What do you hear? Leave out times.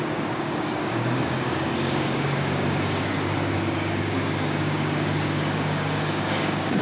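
Construction machinery engine running steadily.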